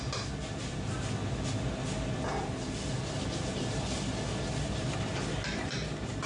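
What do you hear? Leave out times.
Stir-frying in a wok over a high gas flame: a steady rushing noise from the wok burner and extraction hood, with frequent sharp metal clanks and scrapes of the ladle against the wok.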